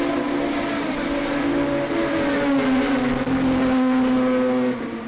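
IndyCar race cars' twin-turbocharged V6 engines running, a loud, steady engine note that drops slightly in pitch about two seconds in. The sound cuts off suddenly near the end.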